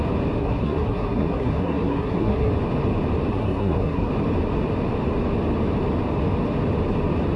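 Steady cabin noise of a TBM 900 on final approach: its Pratt & Whitney PT6A turboprop running at approach power, with propeller and airflow noise, holding an even level throughout.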